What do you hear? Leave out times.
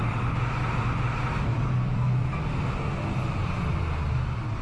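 Bus engine running and road noise, heard from inside the moving bus. The low engine hum drifts up and down in pitch as the bus slows and pulls on through town traffic.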